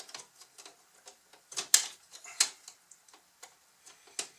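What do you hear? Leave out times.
Irregular clicks and snaps of hard plastic parts and tools as the plastic body of a Bruder CAT D11 toy bulldozer is pried apart by hand.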